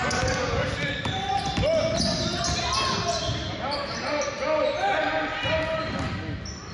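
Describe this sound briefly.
A basketball being dribbled and bouncing on a hardwood gym floor, with indistinct voices and shouts from players and spectators echoing through a large gym.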